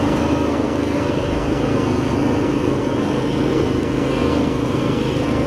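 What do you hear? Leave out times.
20-horsepower V-twin engine of an MTD Lawn Chief garden tractor running steadily at a constant speed while the tractor drives.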